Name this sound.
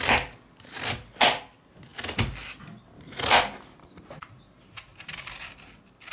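knife cutting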